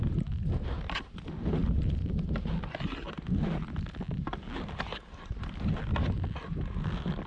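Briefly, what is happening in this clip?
Skis running through deep powder snow, a rushing swish that surges with each turn, mixed with wind buffeting the camera microphone.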